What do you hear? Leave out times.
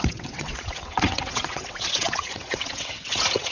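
Muddy water dripping and trickling.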